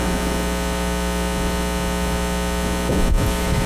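Steady electrical mains hum in a microphone feed, with a brief low thud a little after three seconds as the lectern microphone is handled.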